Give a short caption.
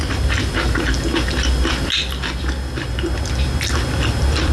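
Close-miked chewing of a mouthful of fried egg over rice, full of small irregular clicks and smacks.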